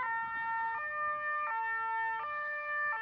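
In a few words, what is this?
siren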